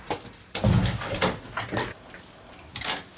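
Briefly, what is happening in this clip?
A front door being opened and shut.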